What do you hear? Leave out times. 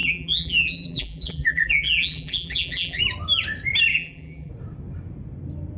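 Oriental magpie-robin (kacer) singing vigorously: runs of quickly repeated clear whistled notes alternate with varied fast phrases and harsh rasping calls.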